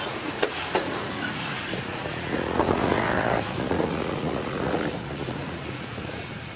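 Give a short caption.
Freight train of hopper cars rolling past close by, the wheels clacking over the rail joints in quick groups of knocks.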